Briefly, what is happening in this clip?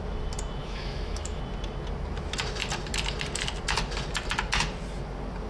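Typing on a computer keyboard.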